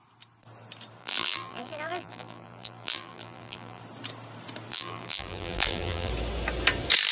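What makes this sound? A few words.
impact wrench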